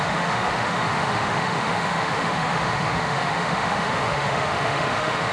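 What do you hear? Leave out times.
John Deere 6150R tractor's six-cylinder diesel engine idling steadily, still cold, heard close at the rear of the tractor.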